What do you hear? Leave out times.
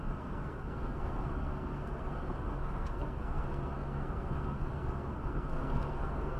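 Car cabin noise at about 70 km/h: a steady engine hum under tyre and road noise.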